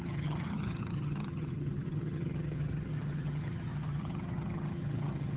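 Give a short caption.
ATV engine running hard in a deep mud rut.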